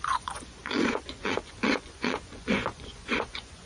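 A person chewing crunchy vanilla-filled cereal pillows, a short crunch every half second or so.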